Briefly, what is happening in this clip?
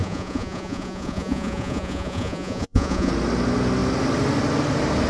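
MSRTC bus's diesel engine running under way, heard from the driver's cab.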